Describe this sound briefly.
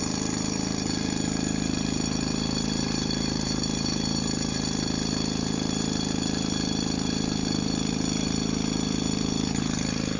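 A construction-site engine running steadily and loudly.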